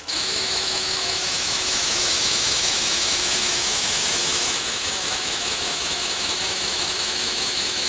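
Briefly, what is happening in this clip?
Lego Technic electric motors driving plastic gears, a steady high whirring with a fine clicking texture.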